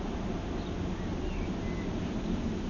allotment, Treptow, Berlin - garden ambience
lovely garden plot, this spot is directly affected by the planned motorway, the two houses at the end of nearby Beermannstr. will disappear too.
Sonic exploration of areas affected by the planned federal motorway A100, Berlin.
(SD702, Audio technica BP4025)
Deutschland, European Union, 17 May 2013